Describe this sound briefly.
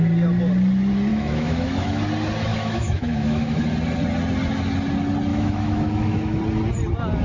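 Car engine, heard from inside the cabin, accelerating hard. Its pitch climbs, falls back at each gear change and climbs again, several times over. The engine is a Ferrari unit transplanted into a Datsun.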